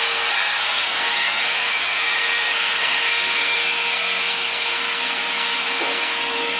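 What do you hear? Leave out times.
Handheld electric router running with a loud, steady whine as it trims the edges of a wooden canoe's rails.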